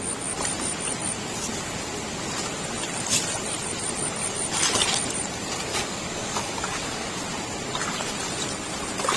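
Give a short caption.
Shallow mountain river flowing over stones, a steady rush of water, with a few brief clicks.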